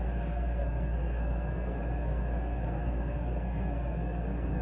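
Cabin noise of a Taipei Metro C371 steel-wheel metro train running in the tunnel as it nears its terminal station: a steady, strong low rumble of wheels on rail with a few steady motor tones above it.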